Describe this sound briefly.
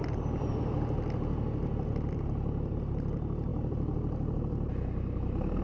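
2.5-inch straight-pipe exhaust of a Toyota Land Cruiser HDJ81's 1HD-T turbo-diesel straight-six, heard right at the tailpipe while driving. The engine note falls away.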